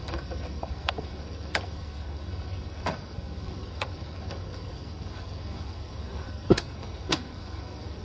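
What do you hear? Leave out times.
Irregular light clicks and taps of electrical wires being handled and bent inside a metal breaker panel, over a low steady hum.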